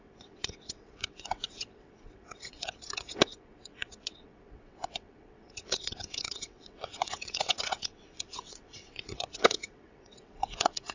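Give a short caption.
Typing on a computer keyboard: irregular runs of quick key clicks, with short pauses between words.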